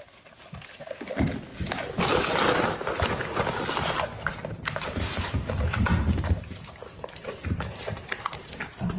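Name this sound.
dog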